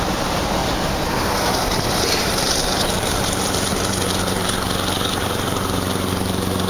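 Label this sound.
truck engine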